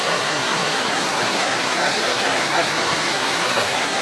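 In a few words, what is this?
floodwater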